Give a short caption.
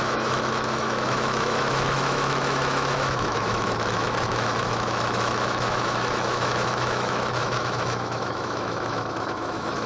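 KTM 1050 motorcycle's V-twin engine running at steady revs.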